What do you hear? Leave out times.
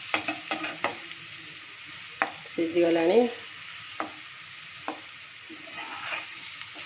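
Radish slices sizzling in hot oil in a kadai while a steel spatula scrapes and taps the pan, stirring them at irregular intervals.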